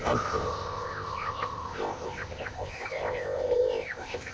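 A flock of young chickens, about three months old, clucking and calling. One long drawn-out call runs through the first two seconds, and a wavering call comes about three seconds in.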